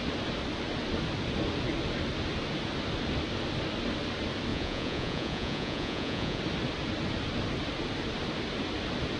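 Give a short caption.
Waterfall pouring into a plunge pool: a steady, even rush of falling water.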